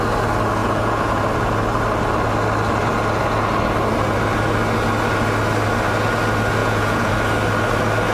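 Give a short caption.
Bizon Z056 combine harvester running steadily while harvesting: its diesel engine drones at constant speed under the clatter of the working machinery, with a thin steady whine held high above it.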